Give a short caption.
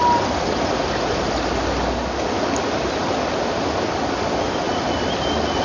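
Steady rush of flowing river water.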